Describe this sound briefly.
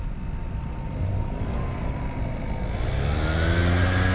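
A motor vehicle engine getting louder as it drives by.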